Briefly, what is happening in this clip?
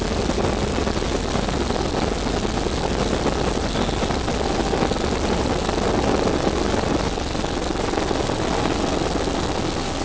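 Jet airliner's turbofan engines at takeoff power, heard from inside the cabin over the wing.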